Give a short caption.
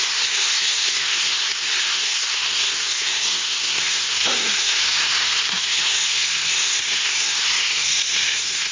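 Raw mango pieces frying in hot oil in a wok: a steady, loud sizzle.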